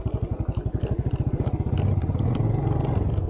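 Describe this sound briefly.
Small scooter-type motorcycle's engine running as it is ridden slowly over a rough dirt track.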